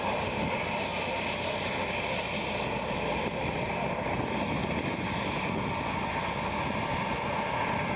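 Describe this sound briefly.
Helicopter running with its rotor turning, a steady engine whine over the rotor noise that holds at an even level throughout.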